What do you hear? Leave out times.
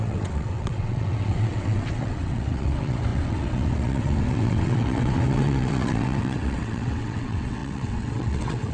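2018 Toyota 4Runner TRD Off-Road's V6 engine working under load as the truck crawls through deep dirt ruts.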